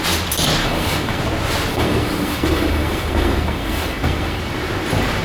Ascolto il tuo cuore, città. I listen to your heart, city. Several Chapters **SCROLL DOWN FOR ALL RECORDINGS - “La flanerie aux temps du COVID19, un an après”: Soundwalk
“La flanerie aux temps du COVID19, un an après”: Soundwalk
Chapter CLXI of Ascolto il tuo cuore, città. I listen to your heart, city
Wednesday, March 10th, 2021. Same path as 10 March 2020, first recording for Chapter I: “walking in the movida district of San Salvario, Turin the first night of closure by law at 6 p.m.of all the public places due to the epidemic of COVID19.”
Start at 8:58 p.m., end at h. 9:29 p.m. duration of recording 31'31''
The entire path is associated with a synchronized GPS track recorded in the (kml, gpx, kmz) files downloadable here: